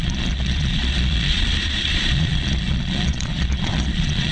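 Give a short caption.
Truck driving on a dirt track: the engine runs with its pitch rising and falling as it speeds up and eases off, over a heavy rumble from the road, with scattered sharp ticks.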